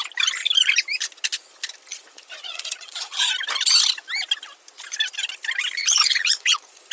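A hand trowel or plastering float working a porch ceiling: a fast, irregular run of short scrapes and squeaks as the tool drags over the surface.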